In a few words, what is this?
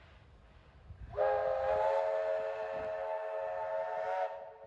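train whistle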